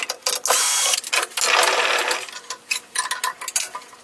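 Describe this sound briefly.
Irregular metal clicks, clinks and scraping as a wobble-wheel dado blade is taken apart and lifted off the table saw's arbor by hand.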